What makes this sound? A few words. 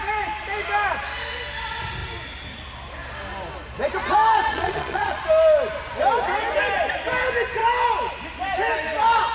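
crowd voices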